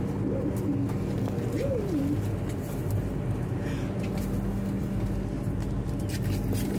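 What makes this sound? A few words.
pigeon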